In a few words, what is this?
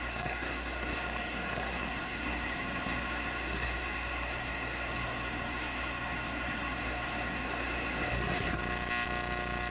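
mains hum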